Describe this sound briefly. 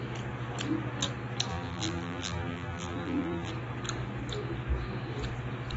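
Close-miked chewing of soft rice, dal and mashed potato eaten by hand, with many quick wet mouth clicks and smacks. Rice is also squeezed by the fingers on the plate, over a steady low hum.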